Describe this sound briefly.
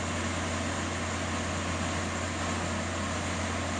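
A large circular sawmill running, its drive motor and big spinning blade making a steady low drone that does not change.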